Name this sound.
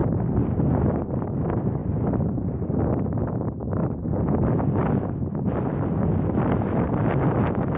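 wind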